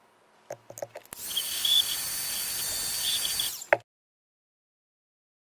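A few light clicks, then about two and a half seconds of loud, steady rushing-air hiss with faint high whistling tones in it, which cuts off abruptly.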